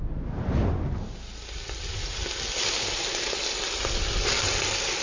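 Mixed minced meat sizzling as it hits hot oil in a cast-iron Dutch oven. The sizzle starts about a second in and grows louder about three seconds in, then again near the end as more meat goes into the pot.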